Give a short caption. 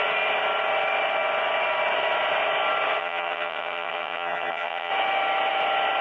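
O-gauge model freight train rolling past: a steady rushing and whirring of many cars' wheels on three-rail track, with faint held tones over it and no let-up.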